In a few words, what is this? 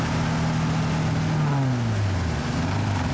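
car engine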